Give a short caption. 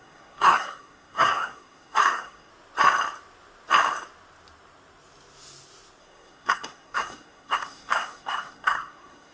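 Failed Ruville water pump for an Opel Astra G, its toothed timing-belt pulley spun by hand over and over, each spin giving a short burst of noise from the pump that quickly dies away.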